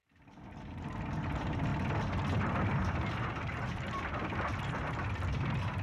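Large clockwork gears turning: a dense run of clicks over a low rumble. It fades in from silence over about the first second, then runs steadily.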